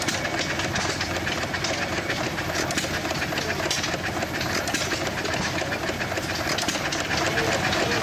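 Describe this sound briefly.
Antique stationary gas engines running, a dense, steady mechanical clatter of many small clicks.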